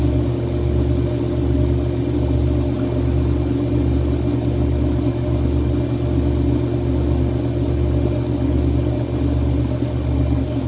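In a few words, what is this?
machine hum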